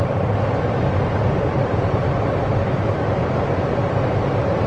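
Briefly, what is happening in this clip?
Furnace air-handler blower running steadily, switched on by a jumper from R to G that bypasses the zone control board: the equipment runs when jumped, so the zone board is not passing on the thermostat's call.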